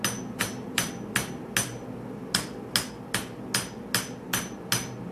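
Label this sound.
hammer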